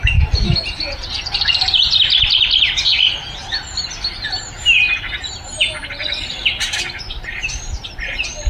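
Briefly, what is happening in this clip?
Spring birdsong: several songbirds singing and chirping at once, their calls and trills overlapping throughout.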